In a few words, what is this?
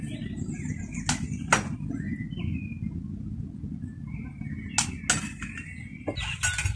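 sword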